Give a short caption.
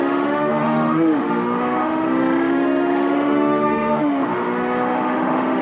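Vitacci XMT 250 motorcycle engine accelerating hard from a standstill.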